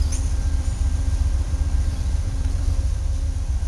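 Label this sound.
cat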